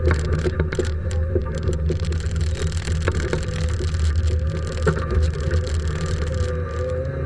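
Fiat rally car's engine running hard under load, heard from inside the stripped cabin as a steady drone, with scattered sharp clicks and knocks through the car.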